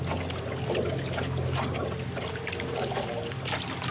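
Wooden canoe paddle stroking through calm lake water: water trickling and dripping off the blade, with small irregular splashes and gurgles.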